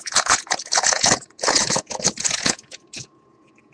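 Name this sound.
card wrapper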